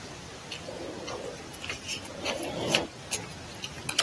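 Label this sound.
binder page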